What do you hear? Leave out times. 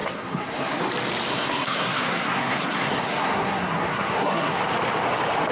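Wind buffeting the microphone over outdoor noise.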